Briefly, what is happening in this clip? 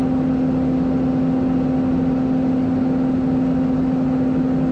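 Steady in-flight cabin drone of an Airbus A319, heard inside the cabin by the wing: engine and airflow noise with a constant low hum that does not change.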